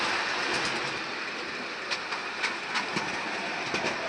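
A 7.25-inch gauge miniature railway train rolling along its track: a steady rumble and hiss, with sharp, irregular clicks of wheels over rail joints from about two seconds in.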